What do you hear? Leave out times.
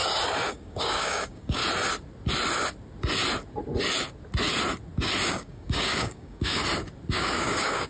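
Paintbrush stroking gold paint onto a styrofoam star.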